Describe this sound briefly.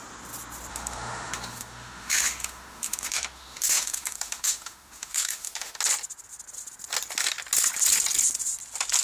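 Plastic car hubcap cracking and snapping as a bicycle is ridden over it, being broken into pieces.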